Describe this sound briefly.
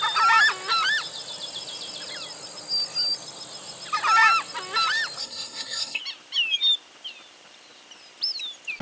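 A flock of white-winged coots calling.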